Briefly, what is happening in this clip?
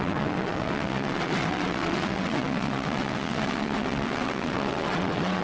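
Supercharged V8 engine of a Ford SVT Lightning pickup running hard at speed.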